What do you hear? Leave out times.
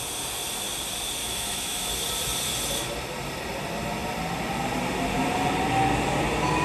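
Saitama Railway 2000 series train pulling away and accelerating, its Mitsubishi two-level IGBT VVVF inverter and traction motors whining.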